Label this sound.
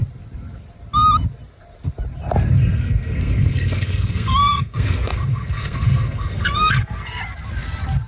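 monkey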